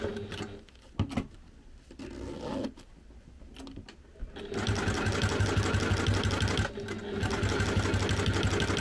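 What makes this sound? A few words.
sewing machine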